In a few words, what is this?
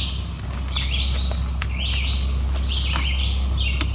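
animal chorus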